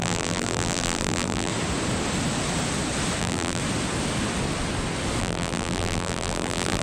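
Whitewater rapid of the Upper Klamath River rushing loudly and steadily around a kayak, heard at water level from the boat.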